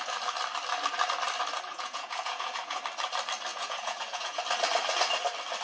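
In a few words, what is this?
twist ties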